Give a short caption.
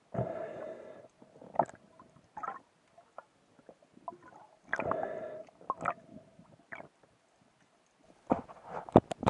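Intermittent muffled knocks, scrapes and gurgles heard underwater through a camera housing as a spearfisher moves and handles his speargun and a speared fish.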